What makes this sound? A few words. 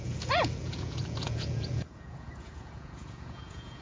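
animal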